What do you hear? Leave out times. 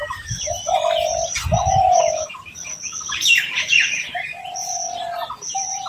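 Birds calling.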